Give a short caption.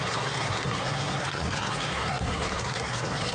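Fish fillets simmering in a bubbling sauce in a nonstick frying pan, sizzling steadily while a spatula stirs and knocks against the pan.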